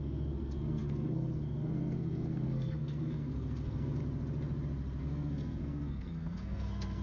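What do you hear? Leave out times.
Engines of lifted 4x4s running at crawling speed up a dirt trail, a steady low engine note.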